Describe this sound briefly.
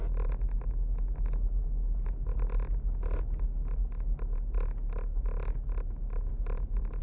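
Car driving on a wet, rough street, heard from inside the cabin: a steady low rumble of engine and tyres with frequent knocks and clatter from the road surface.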